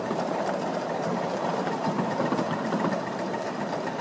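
Krauss-type 5-inch gauge miniature steam locomotive running along the track, a steady rapid mechanical clatter with quick fine clicks.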